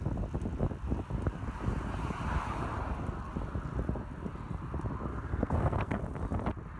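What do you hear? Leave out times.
Wind buffeting the microphone of a camera on a moving road bicycle, a steady low rumble throughout.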